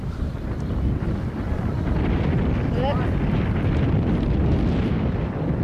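Wind buffeting the microphone outdoors: a loud, steady low rumble with no pitch.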